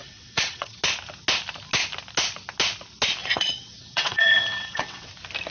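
Hammer driving a cold chisel against the leftover part of a wheel bearing stuck on an old front wheel hub, to knock it off: about eight sharp metal strikes at roughly two a second, then a louder blow a little past the middle that leaves a ringing metallic tone, and a few lighter taps.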